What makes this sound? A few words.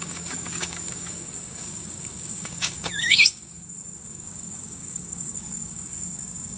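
animal call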